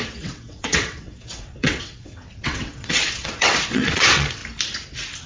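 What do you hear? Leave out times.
Eating by hand: wet squelches and smacks as fingers mix rice with fish curry on steel plates and mouthfuls are eaten.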